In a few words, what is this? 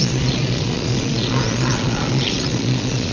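birds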